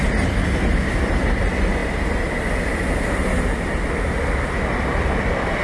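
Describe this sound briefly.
Freight train of enclosed car-carrier wagons rolling past at speed: a steady rumble of wheels on rail.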